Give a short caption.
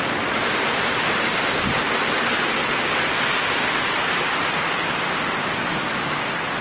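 Strong wind rushing through trees at night.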